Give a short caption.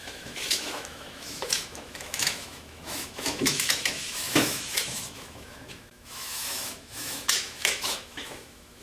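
Irregular clicks and knocks from a tape measure and hand tools being handled while a drywall sheet is measured.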